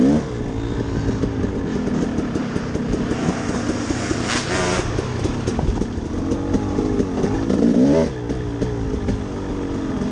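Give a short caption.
Four-wheeler (ATV) engine under way, revving up and easing off again and again, its pitch rising and falling with each run of throttle.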